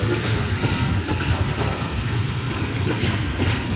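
Freight train of covered goods wagons rolling past on the track: steady wheel-on-rail running noise with a faint, repeated clacking of the wheels.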